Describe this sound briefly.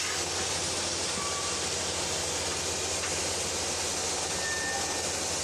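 Commuter train of Metro-North coaches passing close by, cab car leading.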